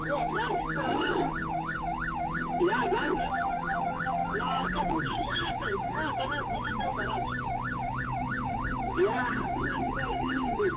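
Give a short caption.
Emergency vehicle siren on a car being driven at speed, heard from inside the cabin.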